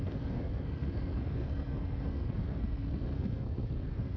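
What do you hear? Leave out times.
Yamaha MT-03 motorcycle engine held at steady high revs at highway speed, about 130 km/h, with heavy wind buffeting on the microphone.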